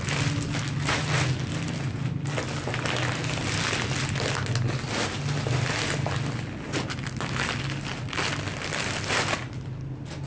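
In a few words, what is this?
plastic bag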